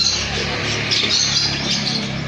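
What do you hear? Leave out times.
A flock of lovebirds chirping in quick, overlapping high calls.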